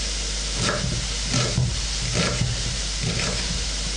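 Grated carrot and onion frying in oil in a pan, a steady sizzle, with a knife chopping onion on a wooden cutting board, a few irregular knocks.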